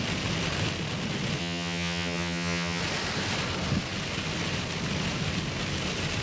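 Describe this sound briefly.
Heavy rain hitting a moving car's roof and windshield, heard from inside the cabin as a loud, steady hiss over low road noise.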